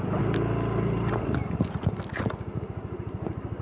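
Small scooter engine idling with a steady low putter. A stronger engine hum sits over it for about the first second and a half, then fades. Two light knocks, about half a second in and about two seconds in.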